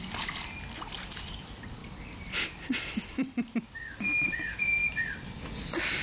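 A small terrier barking four times in quick succession, followed by short high chirping, whistle-like notes and a brief rush of noise near the end.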